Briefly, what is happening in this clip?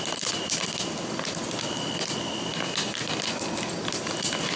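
A large dog gnawing on a tree root.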